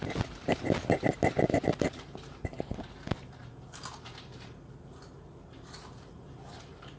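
Crunchy Kurkure snacks being chewed, a quick run of crunches for about two seconds, then a few scattered crunches and clicks before it goes quiet.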